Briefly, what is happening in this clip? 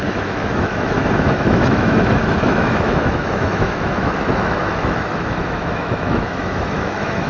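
Motor scooter riding along a town street: the engine hums at a steady pitch under road noise and wind on the microphone.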